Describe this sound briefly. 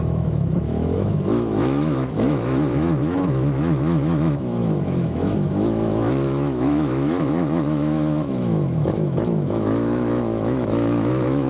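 Off-road vehicle engine revving up and down, its pitch rising and falling again and again without a pause.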